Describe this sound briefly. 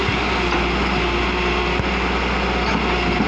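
JCB crawler excavator's diesel engine running steadily at working speed while the machine digs, swings and dumps soil.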